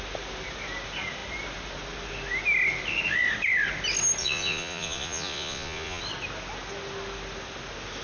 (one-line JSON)
{"title": "Kruidtuin van Leuven, Kapucijnenvoer, Leuven, Belgique - Blackbirds", "date": "2022-06-06 18:24:00", "description": "Tech Note : Ambeo Smart Headset binaural → iPhone, listen with headphones.", "latitude": "50.88", "longitude": "4.69", "altitude": "28", "timezone": "Europe/Brussels"}